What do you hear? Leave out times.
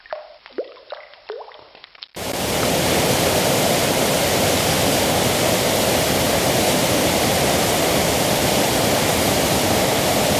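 A few sparse dripping plinks.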